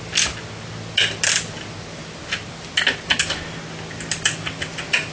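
Small metal hand wrench clicking on the cylinder-head bolts of a small air compressor pump as the bolts are run down: about nine short, scattered clicks at irregular intervals.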